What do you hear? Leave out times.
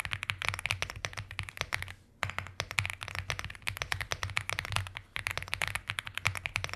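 Aula F75 mechanical keyboard being typed on.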